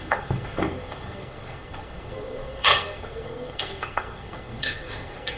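A handful of sharp, separate clicks and ticks from coriander seeds dry-roasting in a nonstick kadai, the loudest about two and a half seconds in.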